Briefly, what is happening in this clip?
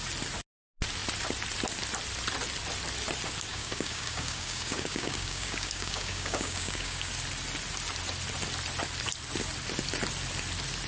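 Steady rain falling, with many distinct drops ticking on the surface.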